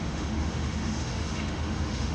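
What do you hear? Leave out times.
Steady low hum and hiss of background room noise.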